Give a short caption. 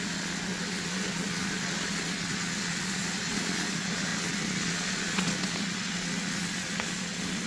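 N gauge model train running steadily round a track helix: a constant low electric-motor hum over an even hiss.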